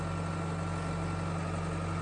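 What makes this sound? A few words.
engine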